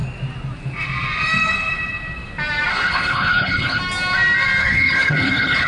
National Taiwan Museum, Taipei - temple festivals
Traditional temple festivals, Through a variety of traditional performing teams, Gods into the ceremony venue, Binaural recordings, Zoom H6+ Soundman OKM II
Zhongzheng District, 博物館, November 2013